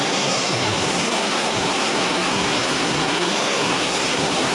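Heavy rain pouring steadily: a loud, even hiss of water.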